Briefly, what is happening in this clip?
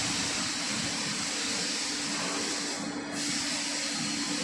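Steady hissing background noise with a faint, steady low hum underneath; no distinct knocks or clicks stand out.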